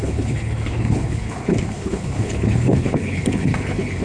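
Car engine running with a steady low hum heard from inside the cabin, with irregular knocks and rattles as the car jolts over a rough, unpaved road.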